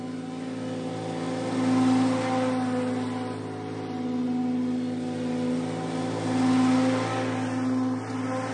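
Commercial walk-behind lawn mower's engine running steadily under load while mowing, swelling louder several times as it comes close on each pass.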